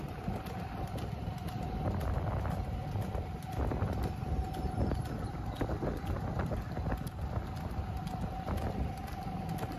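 Wind buffeting the microphone over a motorcycle running along the road at speed, with a steady high hum through most of the stretch and scattered sharp clicks and knocks.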